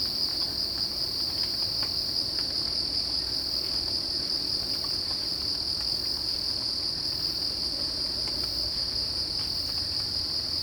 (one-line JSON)
{"title": "Shuishang Ln., Puli Township 桃米里 - Insects called", "date": "2016-09-19 05:44:00", "description": "Rain sound, Insects called\nZoom H2n MS+XY", "latitude": "23.93", "longitude": "120.91", "altitude": "679", "timezone": "Asia/Taipei"}